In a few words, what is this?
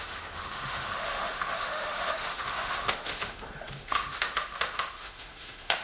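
cat toy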